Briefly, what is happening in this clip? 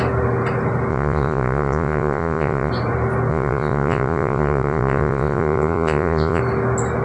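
A steady mechanical hum with a constant low tone runs underneath, while small birds chirp faintly now and then.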